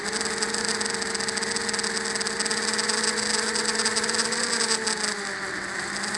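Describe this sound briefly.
FPV racing quadcopter's brushless motors and propellers whining, recorded on board, the pitch rising and falling constantly with the throttle.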